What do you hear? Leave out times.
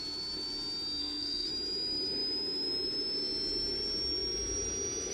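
JetCat P-180NX model jet turbine spooling up: a high whine that climbs steadily in pitch for almost half a minute.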